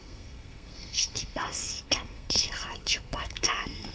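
Close-miked whispering: a person whispering in short breathy phrases with crisp consonant clicks and hisses, starting about a second in.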